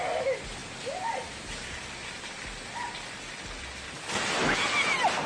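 Heavy rain pouring down, with water splashing from a drainpipe. About three and a half seconds in, a lightning strike a few feet away sets off a loud crash of thunder, and a voice cries out.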